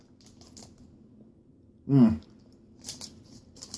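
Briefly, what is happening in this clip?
Plastic RXBAR protein-bar wrapper crinkling as it is handled, in two spells of rustling with a lull between.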